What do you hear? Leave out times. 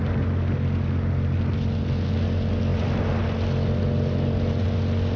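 Motorcycle engine running at highway cruising speed, with wind rushing over the microphone.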